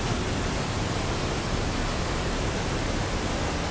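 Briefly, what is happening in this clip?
Steady, loud hiss of static-like noise spread evenly from low to high pitch, with no tone or rhythm in it.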